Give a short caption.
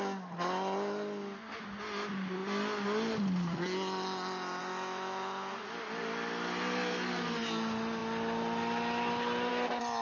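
Honda Civic VTi rally car's 1.6-litre VTEC four-cylinder engine revving hard on a stage, its pitch repeatedly climbing and dropping with gear changes and lifts, over several passes.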